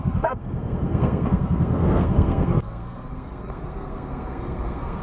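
Motorcycle engine running with fast low pulsing, getting louder, then cut off abruptly about three seconds in. A quieter, steady car engine and road hum follows.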